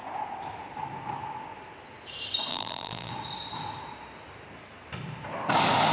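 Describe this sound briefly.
A racquetball rally on a hardwood court: rubber-soled court shoes squeaking and footsteps thudding as the players move.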